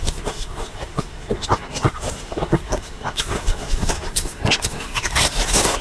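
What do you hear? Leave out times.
Close-miked crunching of thin, dry round crisps being bitten and chewed, a dense rapid crackle, mixed with crinkling of the plastic bag as more crisps are picked out.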